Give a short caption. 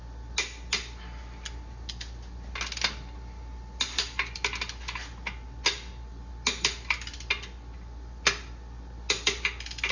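Ratchet of a long torque wrench clicking in short runs of quick clicks, again and again, as the main bearing cap bolts on an LS engine block are tightened. A steady low hum runs underneath.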